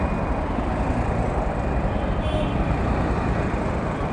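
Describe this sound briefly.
Busy city road traffic heard from a moving motorbike: vehicle engines running with tyre and road noise, and short horn toots now and then.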